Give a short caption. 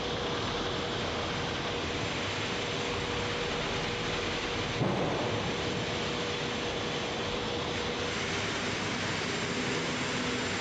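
Wood-chip biomass burner and thermal oil boiler plant running.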